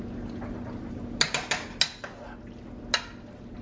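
A spoon stirring pasta and ground meat in a pot, knocking sharply against the pot about five times from about one and a half seconds in. A steady low hum runs underneath.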